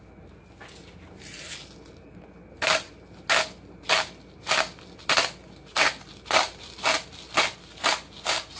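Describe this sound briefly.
Salt shaken from a container over a pot.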